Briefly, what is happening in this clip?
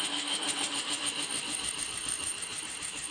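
Small Microkinetics 1236 CNC lathe turning an aluminium ring, with a steady spindle and drive whine.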